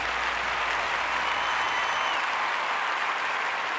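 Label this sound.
applause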